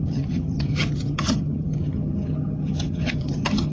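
Paper trading cards being flipped through by hand, each card sliding off the front of the stack with a short, sharp swish, about seven times at uneven intervals, over a low steady background hum.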